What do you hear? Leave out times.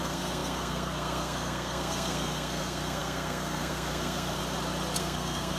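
Riding lawn mower's engine running steadily at an even speed while the mower is driven along.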